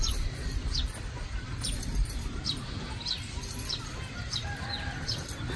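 A small bird repeating short, high, falling chirps about every half second to a second, over a low steady background rumble.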